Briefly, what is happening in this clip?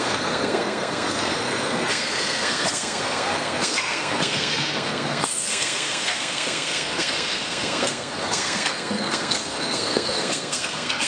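Automatic bag-placing and filling machine running.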